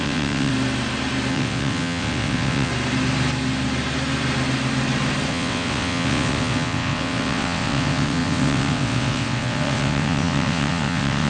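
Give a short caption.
Gravely zero-turn mower's engine running steadily with the blades engaged, cutting thick grass.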